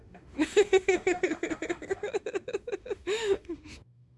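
A person laughing hard, a quick run of high giggles, broken off suddenly about four seconds in, leaving only a faint low hum.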